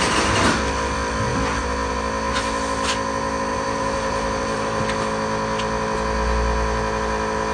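Small electric water pump humming steadily as it pushes water into the radiator's closed circuit, with a couple of faint clicks about two and a half seconds in.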